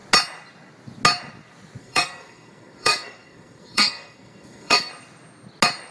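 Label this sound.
hammer on steel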